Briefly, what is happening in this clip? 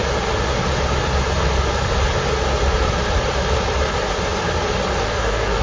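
Steady rushing of a small waterfall and stream, a constant even noise, with a low hum underneath that shifts in pitch a few times.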